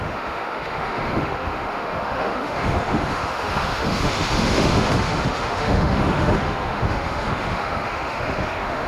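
Wind buffeting the microphone over the rush of lake waves surging under and up through the shore ice. About three and a half seconds in, a wave forces water up through an ice volcano in a spray, and the rushing grows louder and sharper for a couple of seconds.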